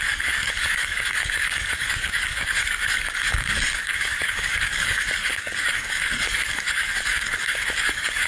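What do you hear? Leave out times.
A camera on a sled dog's harness, picking up the dog running: a steady scuffing, rubbing rush of gait and harness, with sharp clicks here and there.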